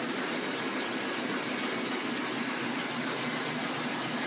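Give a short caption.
1999 Roland 704 four-colour sheetfed offset printing press running: a loud, steady mechanical clatter.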